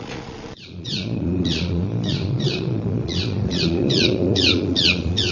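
A bird calling outdoors: a rapid series of high chirps, each sliding downward in pitch, about three a second, starting about a second in.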